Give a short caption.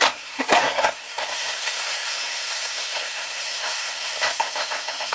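Spinach sizzling as it sautés and cooks down in a skillet, stirred with a spatula, with small scraping clicks.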